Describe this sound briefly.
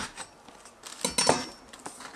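Unboxing a keyboard: shrink-wrap plastic being cut with a knife, torn and crinkled, and the cardboard box scraped, knocked and opened by hand. The sounds come as irregular rustles and clicks, with a few louder crinkling bursts.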